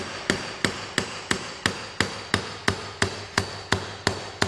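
A ball-peen hammer strikes the steel bell crank (steering arm) on a tractor's front kingpin, driving the arm off the kingpin shaft. The blows come steadily, about three a second, each with a ringing metallic clank.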